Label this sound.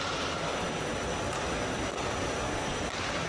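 badminton racket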